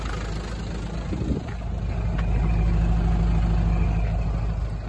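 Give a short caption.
Mitsubishi Canter's 4D34 four-cylinder diesel engine idling steadily.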